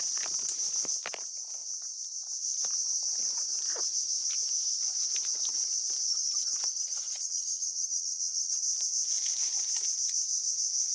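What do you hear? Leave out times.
Loud, steady, high-pitched drone of insects, with irregular footfalls and rustling as someone pushes through mangrove branches.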